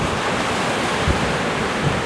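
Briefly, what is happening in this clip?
Sea surf rolling in and breaking on a rocky shore, a steady rushing wash, with wind on the microphone.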